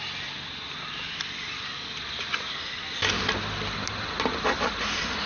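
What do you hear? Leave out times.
Knife chopping citron on a wooden chopping board.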